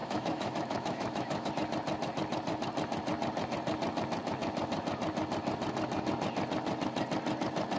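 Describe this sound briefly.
Brother SE425 embroidery machine stitching steadily, a rapid even rattle of the needle going up and down.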